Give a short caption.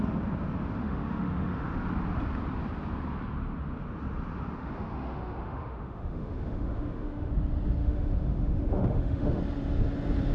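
Road traffic with loaded logging trucks' diesel engines passing: a steady engine drone over tyre noise.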